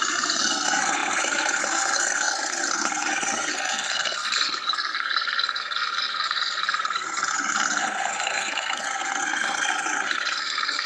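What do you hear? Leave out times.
Small engine of a two-wheel walk-behind tractor running steadily while its sickle-bar mower clatters through grass.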